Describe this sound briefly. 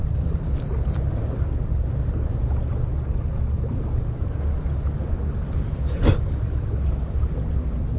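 Steady low rumble of wind buffeting the microphone beside choppy water, with a few light clicks from hands handling the fishing line and rig.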